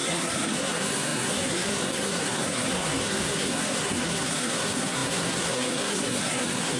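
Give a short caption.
Yanmar combine harvester running steadily while cutting rice: a constant engine hum at an even pitch, with a mechanical rush from the working machine.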